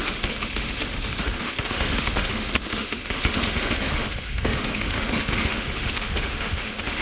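Mountain bike rattling down a rocky dirt trail: tyres crunching over stones and roots, with the chain and frame clattering in quick, irregular clicks. A heavy low rumble of wind buffets the microphone.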